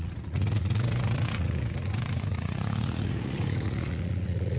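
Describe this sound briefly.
Suzuki KingQuad ATV engine running close by, revving up and down as the quad pulls away.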